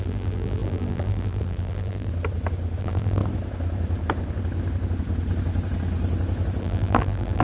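ATV engines idling steadily, with a low even hum. A few sharp clicks and knocks cut across it; the loudest come a little over six and a half seconds in.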